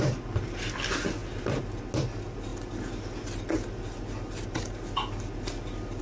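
Hands working a lump of soft, yeasted bread dough into a ball, faint, with about five short sharp slaps or taps as the dough is handled.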